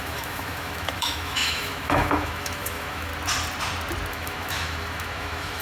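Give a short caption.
Glass mixing bowl clinking and knocking as it is set down on the counter.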